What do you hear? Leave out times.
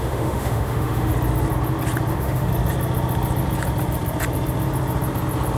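A motor running steadily at idle, an even low hum with a faint fast ticking above it.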